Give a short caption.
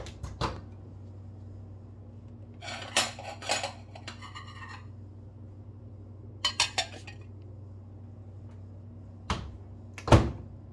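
GE over-the-range microwave oven: a keypad beep.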